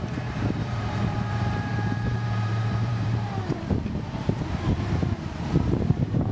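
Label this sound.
armored vehicle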